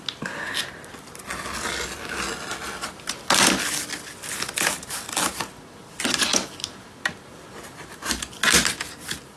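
Rotary cutter blade rolling through glitter vinyl and stabilizer along a metal hem ruler, a faint scratchy slicing, then a sharp clack about three and a half seconds in as the cutter is set down on the cutting mat, followed by a few lighter taps.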